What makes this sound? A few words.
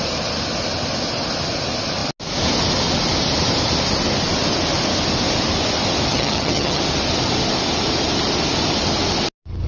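lock gate water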